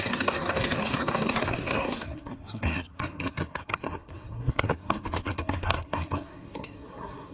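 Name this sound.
saw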